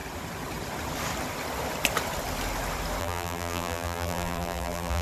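Small stream running steadily over stones, with a single sharp click about two seconds in and a low rumble coming in from about halfway.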